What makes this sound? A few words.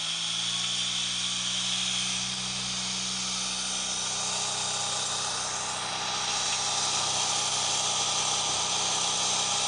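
cotton candy machine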